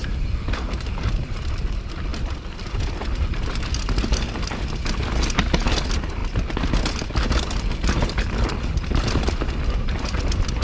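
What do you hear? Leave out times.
A mountain bike descending a rough dirt trail, heard from a camera on the rider. Steady wind buffets the microphone, the tyres roll on dirt, and the bike clatters and knocks over the bumps.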